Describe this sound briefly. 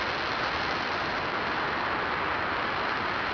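RS-25 liquid-hydrogen/liquid-oxygen rocket engine firing in a static hot-fire test.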